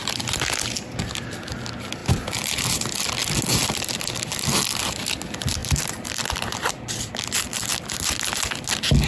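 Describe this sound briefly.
Weiss Schwarz foil booster packs being torn open one after another, the wrappers crinkling and crackling in irregular handling noise.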